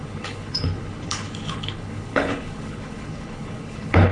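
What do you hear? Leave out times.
Skincare bottles being picked up and set down on a vanity table: a series of light clicks and knocks.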